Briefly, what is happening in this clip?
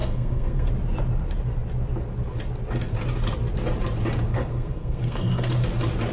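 Sewing machine stitching a zip onto a fabric blouse: rapid, uneven runs of needle clicks over a steady low hum.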